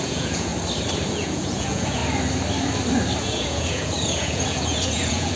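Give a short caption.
Birds chirping, many short falling calls one after another, over a steady low background hum.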